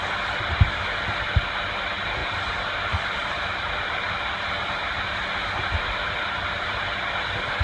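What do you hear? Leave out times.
Steady background hiss of a computer recording's noise floor.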